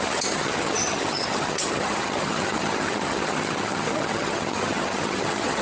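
Red-capped manakin displaying: two sharp snaps about a second and a half apart, typical of the male's wing snaps, with a short high two-part note between them. Under it all is a steady forest hiss.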